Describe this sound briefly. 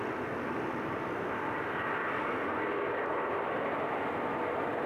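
Wide-body jet airliner's turbofan engines running loud and steady, swelling and easing a little.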